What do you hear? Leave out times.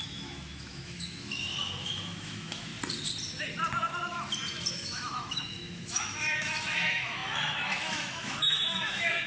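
Basketball game in play: the ball bouncing on a hard court amid players' and spectators' shouts and chatter, in a reverberant covered hall.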